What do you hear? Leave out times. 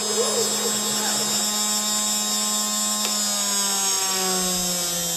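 CNC router spindle with a one-eighth-inch downcut bit milling the outline of a hardwood guitar headstock: a loud, steady machine whine made of several tones.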